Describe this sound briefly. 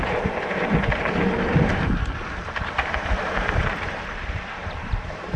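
Wind buffeting the microphone of a camera on a mountain bike rolling down a dirt trail, with hiss and scattered clicks from the ride.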